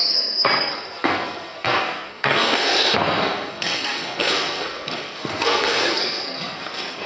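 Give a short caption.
Court shoes thudding and squeaking on a hardwood squash court floor during quick footwork steps and lunges.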